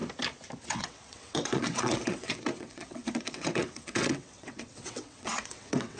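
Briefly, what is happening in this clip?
Hand screwdriver tightening screws into a battery chainsaw's plastic housing.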